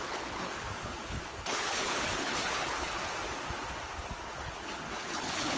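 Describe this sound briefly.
Shallow sea surf washing in and out around the feet.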